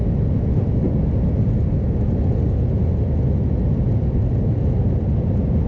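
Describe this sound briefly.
Steady low rumble of an Airbus A320's two jet engines and rushing air, heard inside the passenger cabin during the climb after takeoff.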